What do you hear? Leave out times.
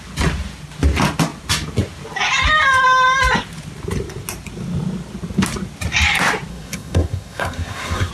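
Tabby domestic cat meowing.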